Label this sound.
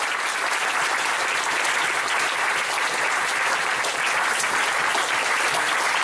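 applause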